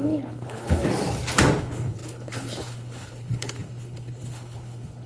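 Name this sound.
children's voices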